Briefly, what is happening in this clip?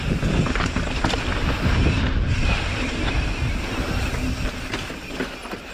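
Wind rushing over the microphone as a mountain bike rides a dirt trail, rising and falling with speed, with a few knocks and rattles from the bike over bumps.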